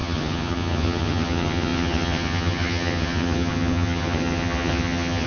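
Heavy rain falling in a steady hiss, with a low rumble beneath it. A faint steady hum comes in about four seconds in.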